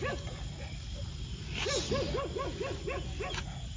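Bully puppy whimpering in a run of short, rising-and-falling cries, about four a second, densest from about one and a half seconds in, while it is held down to have its ears cropped.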